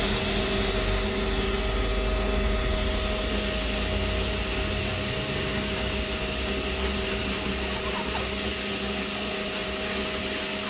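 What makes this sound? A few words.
nail drill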